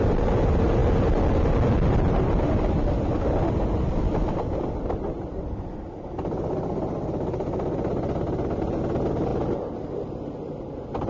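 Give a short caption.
Racing kart engine heard from a camera mounted on the kart, held at full throttle and climbing steadily in pitch along a straight.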